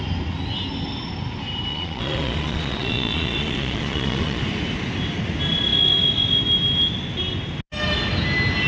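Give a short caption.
Street traffic noise of a jammed road on wet tarmac: many idling and creeping engines make a steady rumble, with short high-pitched horn beeps here and there.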